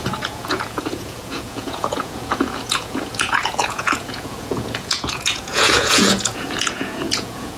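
Close-miked eating sounds of steamed buffalo momos being chewed: a quick run of short wet mouth clicks and smacks, with a longer noisy smack about five and a half seconds in.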